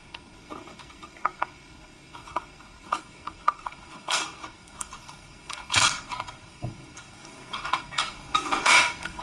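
Plastic parts of a Takom Chieftain Mk.10 model tank kit clicking and tapping as the upper hull is handled and fitted onto the lower hull: scattered light clicks, with two louder knocks about five and a half and eight and a half seconds in.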